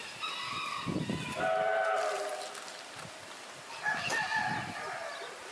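A rooster crowing twice: a long crow that drops in pitch partway through, then a shorter one about four seconds in.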